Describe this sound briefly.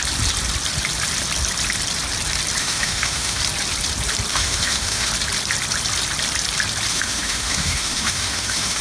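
Elephant-statue garden fountain running: water spouting from the trunk splashes over the statue and trickles down onto a bed of pebbles, a steady splashing trickle with small drip ticks.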